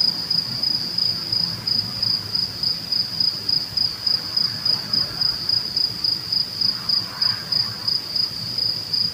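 A chirping insect: a steady, high-pitched trill pulsing evenly several times a second, over a faint low hum.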